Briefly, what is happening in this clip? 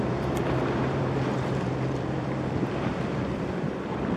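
Waterjet-propelled catamaran ferry passing with a steady low engine drone, mixed with the wash of waves and wind buffeting the microphone.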